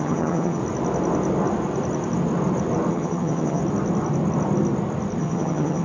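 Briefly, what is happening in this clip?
Steady hum of distant city traffic, with a high, pulsing insect trill over it.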